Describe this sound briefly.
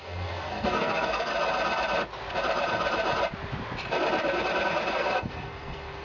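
Hand file scraping along a steel knife blade held in a vise.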